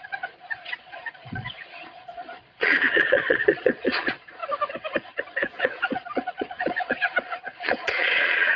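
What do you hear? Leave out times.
Meerkat pups calling without pause, a dense run of short, quick, chirping calls: the begging and contact calls by which pups tell the group 'feed me' and 'I'm here'. The calls are heard through a camera recording played back over a video call.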